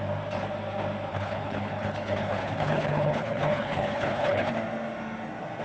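Yanmar mini excavator's diesel engine running steadily under hydraulic load as the arm digs and swings, getting somewhat louder around the middle.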